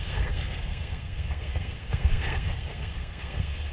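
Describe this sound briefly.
Water splashing and lapping around a sea kayak under way, with a few short splashes or knocks from the paddle strokes. Wind rumbles steadily on the action camera's microphone.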